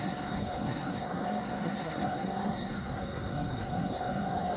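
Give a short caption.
Machinery of an orange washing and elevator-conveyor line running steadily, with a steady whine running under the noise.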